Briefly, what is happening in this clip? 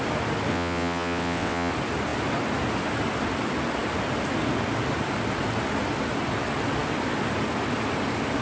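Heavy rain pouring down steadily, an even hiss with no let-up.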